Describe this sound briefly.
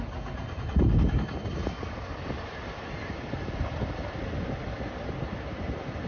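Fire engine's diesel engine running as the pumper slowly pulls away.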